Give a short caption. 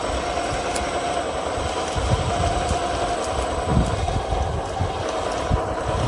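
Small engine of a radio-controlled Cat D9 crawler tractor running steadily while the model crawls through dry leaves and brush towing a log trailer, with uneven low rumbles and a few thumps from the tracks and load.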